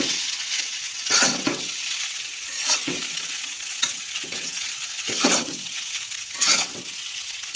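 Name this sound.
stirring spatula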